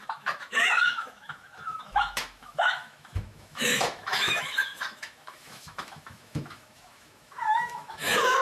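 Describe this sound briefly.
Two girls laughing hard in bursts with short pauses.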